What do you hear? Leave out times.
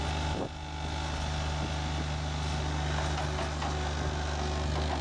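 Kubota diesel engine of a 2004 Bobcat 463 skid steer running steadily as the machine drives and maneuvers.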